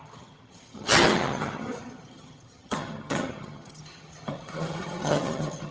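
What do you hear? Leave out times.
A series of loud bangs and crashes.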